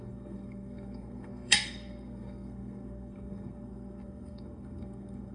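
A single sharp clink of tableware, a utensil or glass striking a dish, about two seconds in, with a brief ring, followed near the end by a fainter click. Both sit over a steady low hum.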